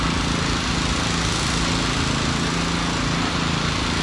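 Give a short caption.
A steady low mechanical hum, like an engine or machinery running.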